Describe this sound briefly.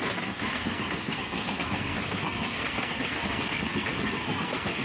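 Passenger coaches of an express train rolling past at close range: a steady rolling rumble with wheels clattering over the rail joints.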